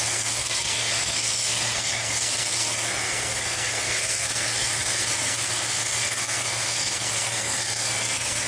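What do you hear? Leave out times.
Pressure washer spraying a jet of soapy water through a foam lance onto cattle and a brick floor: a steady hiss of spray over the washer's constant low motor hum.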